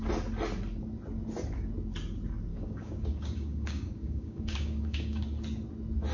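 Boiled crawfish being peeled and eaten by hand: shells cracking and snapping in irregular sharp crackles every half second to a second, with chewing in between.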